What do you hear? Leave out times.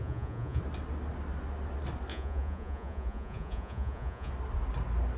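31¼-inch Casablanca Wailea ceiling fan running on a replacement start/run capacitor, giving a steady low rumble from its motor and moving air, with a few faint ticks.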